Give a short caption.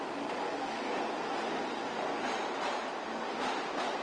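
An R46 New York City subway train running past a platform at speed: a loud, steady rumble of steel wheels on rail with repeated clacks over the rail joints.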